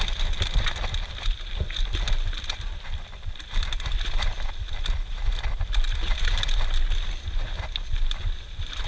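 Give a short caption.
Mountain bike riding down a rough dirt singletrack: a constant low rumble of wind and tyre noise on the camera microphone, with frequent knocks and rattles as the bike bounces over bumps.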